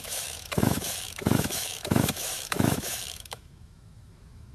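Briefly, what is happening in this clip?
Recoil starter of a McCulloch Mac 3200 two-stroke chainsaw being pulled over and over, each pull a short whir.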